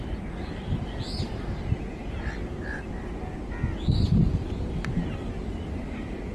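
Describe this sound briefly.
Scattered short bird calls.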